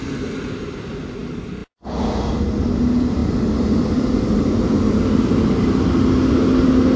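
Passenger coaches rolling past, then after a short cut a PKP Intercity EP09 electric locomotive hauling coaches along the platform, its steady electric hum growing louder as it draws level.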